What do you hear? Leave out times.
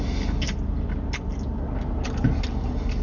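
A man chewing a mouthful of bacon burger close to the microphone: scattered wet mouth clicks and smacks over a steady low rumble inside a car cabin.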